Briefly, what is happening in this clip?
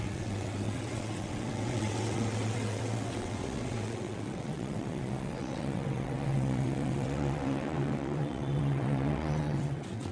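Honda PCX 160 scooter's single-cylinder engine idling steadily, the sound swelling and easing a couple of times.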